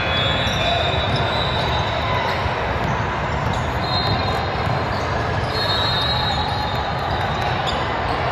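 Basketball game in a gym: the ball bouncing on the hardwood amid a steady din of crowd chatter, with high squeaks coming and going.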